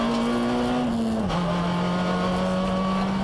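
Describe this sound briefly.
Peugeot 106 N2 rally car's engine heard from inside the cabin, accelerating hard on a special stage.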